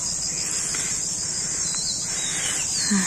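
Insects chirring steadily in a high, rapidly pulsing trill across open wet fields, with a few faint short bird chirps. A brief low sound comes about two and a half seconds in.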